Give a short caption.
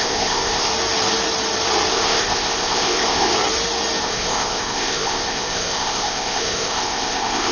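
Electric drill motor powering a homemade wood lathe.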